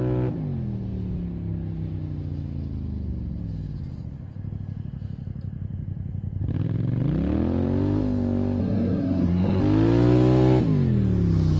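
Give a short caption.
Polaris Scrambler 850 ATV's parallel-twin engine, fitted with a Big Gun EXO exhaust, revving and accelerating in several hard bursts, its pitch climbing and falling each time.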